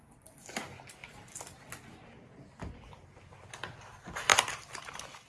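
Toy packaging crinkling and rustling in irregular bursts as it is handled and opened, loudest about four seconds in, with a dull thump about two and a half seconds in.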